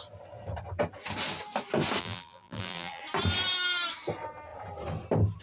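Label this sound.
sheep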